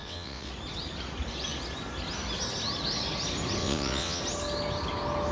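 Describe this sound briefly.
Forest ambience fading in: many birds chirping in quick repeated calls over a low rumble.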